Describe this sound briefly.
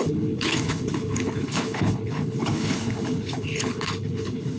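Hands handling a cardboard parcel and tearing off its plastic wrap and packing tape: crinkling and rustling.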